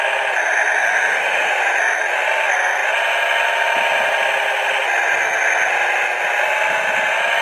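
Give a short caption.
CrossRC HC6 6x6 RC scale truck running slowly over gravel: a steady high whine from its drive that shifts up and down in pitch several times with the throttle.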